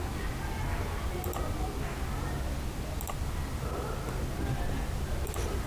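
Computer mouse button clicked three times, each click a quick press-and-release pair, faint over a low steady hum.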